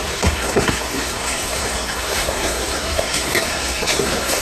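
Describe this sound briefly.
A steady, water-like rushing noise in a kitchen, broken by a few sharp clinks of metal kitchenware.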